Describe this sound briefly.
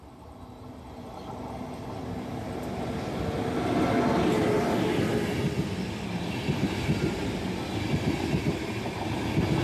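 Electric-hauled Nightjet sleeper train approaching and passing close by without stopping.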